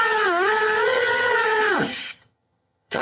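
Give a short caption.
Pneumatic cut-off tool with a thin abrasive cut-off wheel cutting quarter-inch steel rod, a high whine that sags in pitch as the wheel bites.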